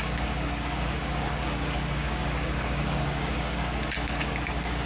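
Steady low background hum, with a quick cluster of light clicks about four seconds in as small die-cast toy cars are handled together in the hands.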